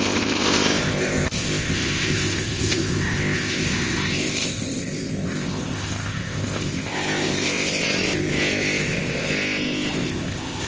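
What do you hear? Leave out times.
Several 250/450cc motocross bikes racing past, engines revving up and down as they accelerate out of the corners and shift, with one bike's note following another.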